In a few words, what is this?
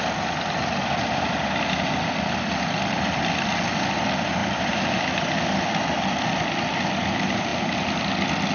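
skid steer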